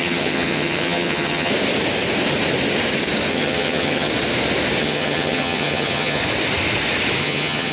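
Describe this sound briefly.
Mountain stream rushing over rocks.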